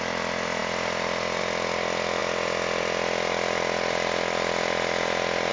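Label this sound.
scooter exhaust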